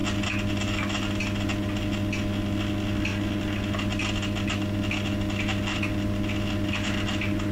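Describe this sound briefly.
Scharpf Elektronica 2920 washing machine running quietly.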